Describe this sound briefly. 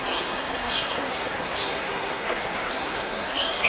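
Birds chirping and singing in short, high, repeated phrases over a faint outdoor hiss.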